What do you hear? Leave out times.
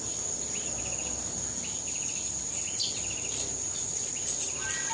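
Insects droning steadily at a high pitch, with a few bird chirps and several short sharp knocks.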